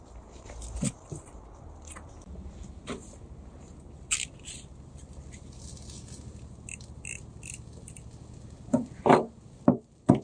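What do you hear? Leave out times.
Bursts of scraping and cutting on foam insulation board.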